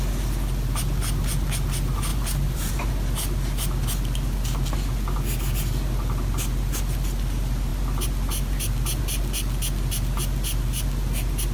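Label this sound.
pencil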